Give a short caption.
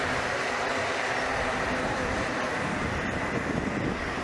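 Several small two-stroke kart engines buzzing around the track, their pitches overlapping and rising and falling as the karts accelerate and lift through the corners.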